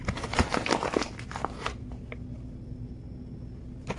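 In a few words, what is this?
handling noise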